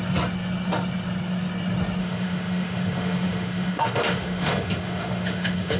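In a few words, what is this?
microwave oven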